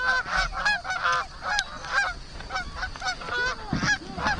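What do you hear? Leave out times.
A flock of Canada geese honking and clucking as it comes in, many short calls overlapping.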